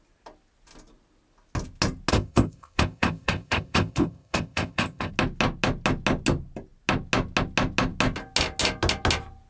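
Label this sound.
hammer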